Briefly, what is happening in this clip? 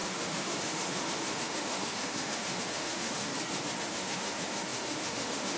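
Talay TSKF-7000 nut roasting machine running, a loud, steady, even mechanical noise that holds unchanged throughout.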